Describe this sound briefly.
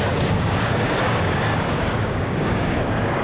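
Boeing 747-400's four turbofan engines at takeoff power, the jet roar growing louder as the airliner accelerates down the runway toward the listener.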